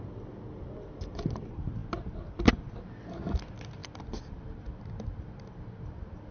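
Handling noise close to the microphone: a scatter of clicks and small rattles with one sharp knock about two and a half seconds in, as the camera and its cable are moved and set back in place, over a steady low hum.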